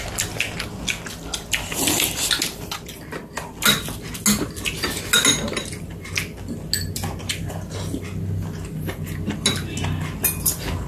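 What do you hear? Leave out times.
Metal spoons, chopsticks and a ladle clinking and scraping against ceramic bowls and a stone-coated pan during a meal.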